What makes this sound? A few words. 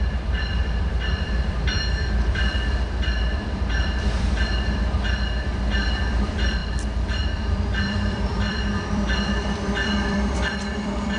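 freight train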